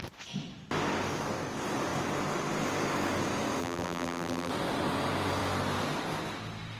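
A loud mechanical rumble with a steady low hum, starting suddenly about half a second in after a single click and fading away near the end.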